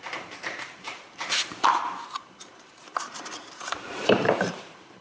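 A wooden matryoshka doll being twisted and pulled open: the two wooden halves rub and scrape at the joint, with a sharp click about one and a half seconds in, and a few more light wooden knocks and handling sounds near the end.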